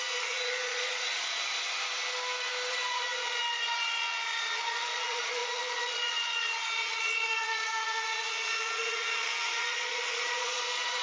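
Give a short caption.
Compact trim router running at high speed while it cuts along the edges of a pine pallet-wood tray: a steady high motor whine that sags and recovers slightly in pitch as the bit loads, over the hiss of the cut.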